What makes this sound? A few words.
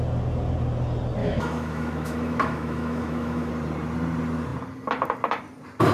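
jar and parts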